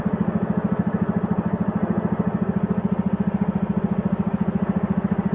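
Small boat's motor running steadily at cruising speed, with a rapid, even pulsing beat.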